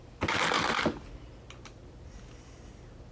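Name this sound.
cordless drill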